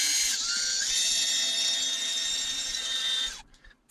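Cordless drill spinning a small diamond hole saw into brick through a drill guide: a steady high whine over a grinding hiss, which cuts off about three and a half seconds in.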